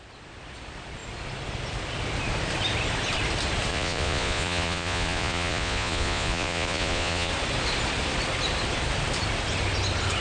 Birdsong in the late afternoon on the Tree Trail, Lost Bridge West State Recreation Area
Indiana, United States of America, 17 October 2020